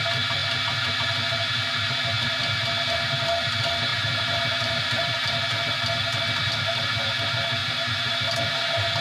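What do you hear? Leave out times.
3D printer running: a steady mechanical hum made of several steady tones from its fans and motors, holding level without a break.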